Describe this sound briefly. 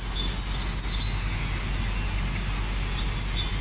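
Songbirds singing: a few phrases of quick, high chirps.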